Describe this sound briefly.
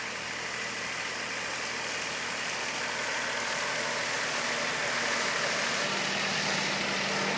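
Massey Ferguson 135 tractor engine running steadily under load while driving a Fahr KM22 mower cutting hay, growing steadily louder as it comes closer.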